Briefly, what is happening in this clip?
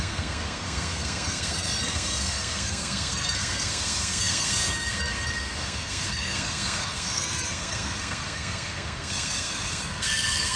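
CSX grain train of covered hopper cars rolling past with a steady low rumble.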